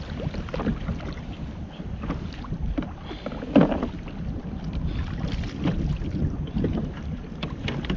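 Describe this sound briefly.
Wind rushing over the microphone and choppy sea water against a fishing kayak, with scattered short knocks and clicks.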